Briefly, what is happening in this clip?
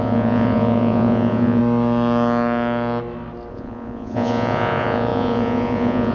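Queen Mary 2's deep ship's whistle sounding long blasts.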